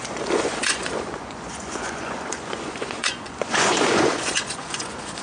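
Scattered light clicks and a brief rustle, a little after three and a half seconds in, from pine cones and thin birch twigs being handled in a small stainless steel wood-burning camp stove.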